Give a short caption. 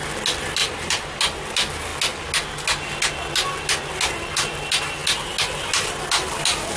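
A table tennis ball bouncing again and again on a computer keyboard held flat as a paddle.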